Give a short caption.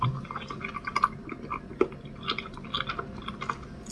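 Close-up chewing of a piece of fried fish cake.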